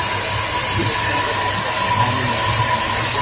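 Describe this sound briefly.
Hot-air heat gun blowing steadily onto a phone's back glass: a constant rushing hiss over a low hum, with a faint steady whine. The heat softens the adhesive so the cracked back glass can be lifted off.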